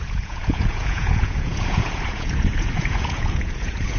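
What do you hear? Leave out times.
Wind noise on the microphone, an uneven low rumble, with small waves lapping at the water's edge.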